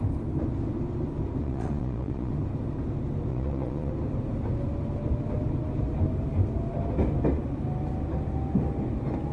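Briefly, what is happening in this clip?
Nankai 7100 series electric train running on the main line, heard from inside car 7181: a steady rumble of wheels on rail with occasional knocks.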